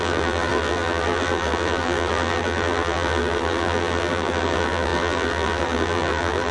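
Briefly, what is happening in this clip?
Truck-mounted borewell drilling rig running under load while drilling: a loud, constant engine drone with a steady hum, unchanging throughout.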